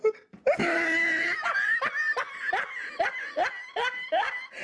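A person laughing hard, a long drawn-out laugh and then a run of quick, high-pitched bursts of laughter, about two or three a second.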